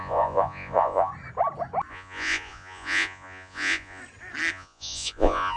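A string of animal calls: quick chirping, then four harsh honks about two-thirds of a second apart from waterbirds, then a few rising squeals near the end.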